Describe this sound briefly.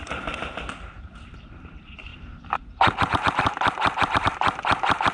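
Kingarms PDW airsoft electric gun firing.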